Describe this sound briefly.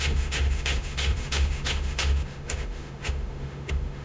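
Chef's knife chopping green onion on a wooden cutting board: a few separate sharp knocks.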